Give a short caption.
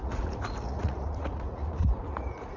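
Footsteps on a dirt woodland path, a string of soft crunching steps.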